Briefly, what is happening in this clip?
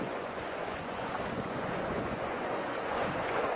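Small sea waves sloshing and splashing against a rocky shoreline close by, in uneven surges, with wind on the microphone.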